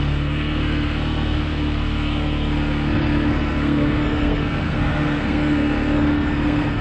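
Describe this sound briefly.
CFMoto ATV engine running steadily as the quad drives across rough grass, its pitch holding nearly even throughout.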